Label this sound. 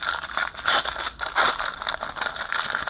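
trading cards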